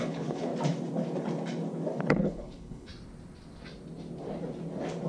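Light clicks, knocks and shuffling of dogs and a person moving about a kitchen floor, with one sharp click about two and a half seconds in, after which it goes quieter.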